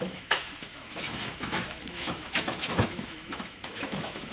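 Scattered knocks and scuffs on a pickup's metal tread-plate bed as handlers move a baby elephant in the cage, with a few faint low sounds between them.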